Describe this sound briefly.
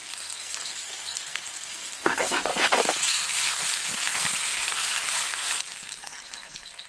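Potatoes sizzling in hot fat in a frying pan over a wood fire. The sizzling is steady.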